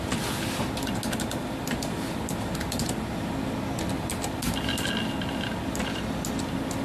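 Typing on a Dell Latitude C610 laptop keyboard: irregular light key clicks, with one louder key press a little under four and a half seconds in.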